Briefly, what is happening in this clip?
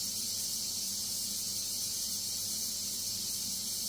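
Ninja Foodi MAX multi-cooker releasing pressure: a steady, high hiss of steam venting through its release valve.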